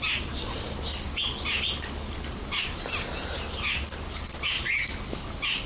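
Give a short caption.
Small birds chirping.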